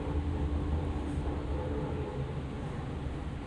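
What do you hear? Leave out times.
Hyderabad Metro train running between stations, heard from inside the car.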